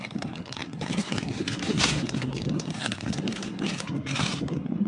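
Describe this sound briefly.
Plastic mooncake wrapper crinkling and crackling as it is cut and torn open with a knife.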